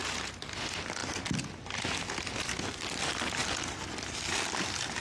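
Crinkly wrapping around stored grapes being handled: a continuous run of fine crackles and crinkles, uneven in loudness.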